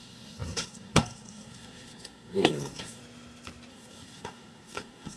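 Tarot cards being shuffled and handled, giving a few sharp clicks and snaps; the loudest come about a second and a second in, with fainter ones later. A short, low vocal sound falling in pitch comes about two and a half seconds in.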